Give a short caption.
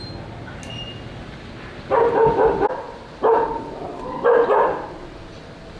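A dog barking repeatedly in short runs of barks.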